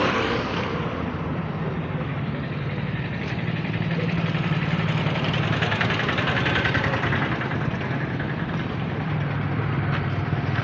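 A motor vehicle's engine running steadily, with a low hum that swells a little about five and a half seconds in, over outdoor street noise.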